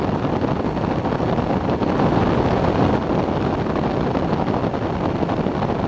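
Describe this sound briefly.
Weight-shift microlight trike in cruise flight at about 70 mph.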